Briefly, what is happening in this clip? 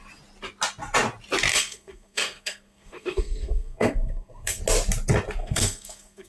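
Cellophane wrap being torn and crinkled off cardboard trading-card hanger boxes, with scattered crackles and clicks as the boxes and packs are handled.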